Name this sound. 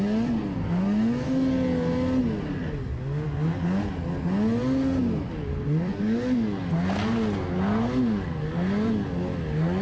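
snowmobile engine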